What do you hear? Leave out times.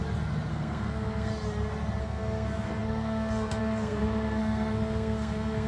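Wheeled excavator's diesel engine running at steady revs while the machine works the bucket.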